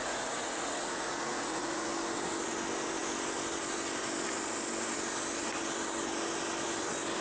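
Self-service car wash machine's spray wand jetting a fine spray onto a car's hood and windshield, a steady hiss with a steady low hum underneath.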